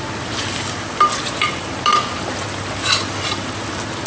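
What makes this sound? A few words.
frying food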